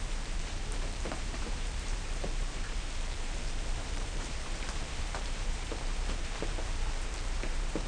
Rain-OC818
Recording of a light rain in a garden, with Nagra EMP preamp, Nagra VI recorder and Austrian Audio OC818 microphones in ORTF